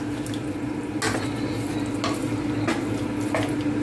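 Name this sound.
frying pan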